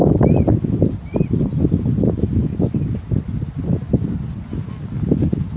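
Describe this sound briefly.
A cricket chirps steadily in a rapid, even pulse.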